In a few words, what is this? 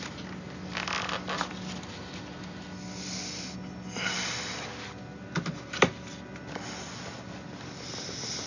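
breathing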